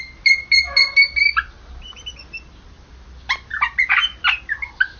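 Crimson rosella calling: a run of about six evenly spaced, clear whistled notes, then after a pause a quicker burst of varied chattering notes.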